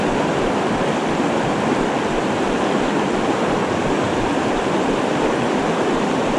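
River water rushing steadily over rocks and shallow riffles.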